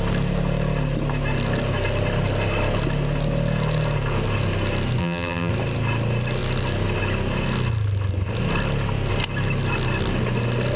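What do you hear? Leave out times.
A Polaris RZR XP 900's twin-cylinder engine runs under changing throttle as the side-by-side climbs and drops over rough rocky tracks. Its pitch rises and falls repeatedly.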